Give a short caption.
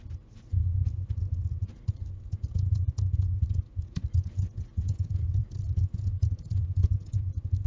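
Fast typing on a computer keyboard.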